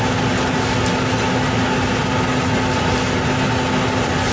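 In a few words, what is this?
machine hum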